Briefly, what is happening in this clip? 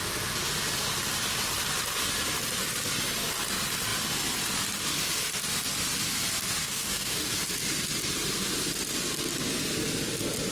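Microace N-gauge model of the Meitetsu KiHa 8000 series six-car set running on TOMIX track.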